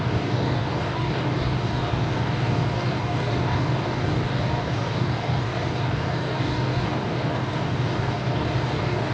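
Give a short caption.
Large farm tractor's diesel engine idling steadily, a constant even drone with no change in speed.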